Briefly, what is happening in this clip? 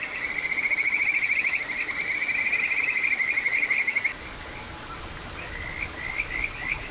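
Kajika frogs (Buergeria buergeri) calling.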